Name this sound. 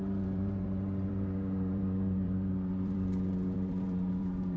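engine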